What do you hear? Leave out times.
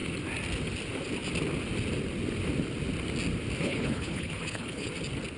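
Wooden dog sled running fast over a bumpy snow trail.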